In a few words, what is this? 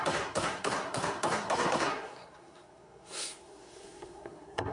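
hammer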